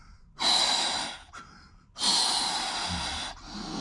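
A man breathing heavily while sitting in a near-freezing ice bath: two long, loud breaths, then a softer one near the end.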